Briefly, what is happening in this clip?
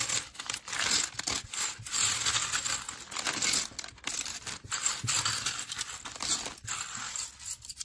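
Plastic LEGO pieces clicking as they are pulled apart and dropped, clattering onto a pile of loose bricks in scattered clusters of sharp clicks.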